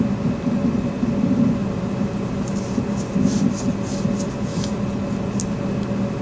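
Steady electrical hum of a desk recording setup, with a run of faint, short scratchy rustles from about two and a half to four and a half seconds in and a single sharp click about a second later.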